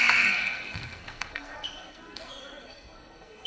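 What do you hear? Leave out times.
A basketball bouncing several times on a hardwood gym floor.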